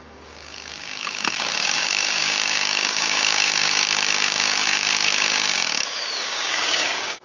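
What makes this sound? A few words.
hammer drill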